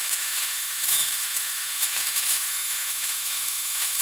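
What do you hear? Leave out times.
Steady high-pitched hiss and dense crackle with faint thin whining tones and no low end: dockside sound from a 40x time-lapse, played back sped up.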